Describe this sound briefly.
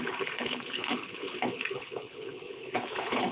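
Wooden spatula stirring chicken pieces in a curry base in a metal kadai, with irregular scrapes and knocks against the pan.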